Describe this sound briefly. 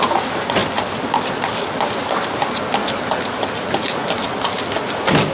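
Dressage horse walking on a sand arena.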